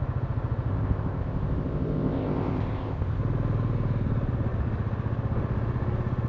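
Vehicle engine running steadily at an even speed, with a fast regular pulse.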